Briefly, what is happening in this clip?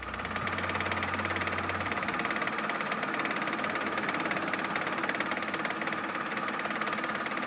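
Metal lathe running, its tool cutting a small metal workpiece with a steady grinding whine.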